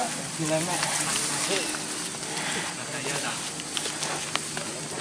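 Indistinct background voices: people talking and calling out at a distance, with no clear words.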